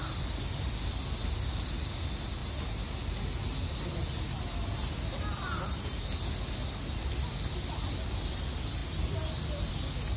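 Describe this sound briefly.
Outdoor summer ambience: a steady high-pitched chorus of cicadas pulsing evenly over a low background rumble.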